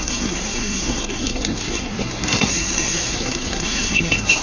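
Boat's outboard motor running at a steady trolling idle, a low rumble. Three short high beeps sound about four seconds in.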